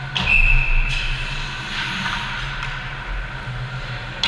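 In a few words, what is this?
hockey game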